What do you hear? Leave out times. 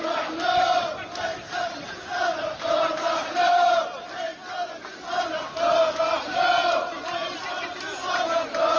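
A large crowd of marching protesters chanting slogans in unison.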